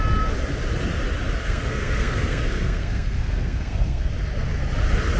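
Steady wind rumble on the microphone over an even hiss of surf.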